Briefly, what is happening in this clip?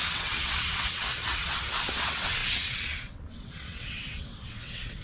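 Garden hose spray nozzle hissing as its water spray hits a wet dog's soapy coat during a rinse.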